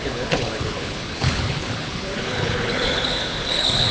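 A basketball bouncing faintly on a hardwood gym floor, a few separate bounces.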